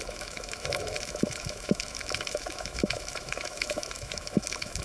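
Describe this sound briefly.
Underwater coral reef ambience: a steady crackling hiss.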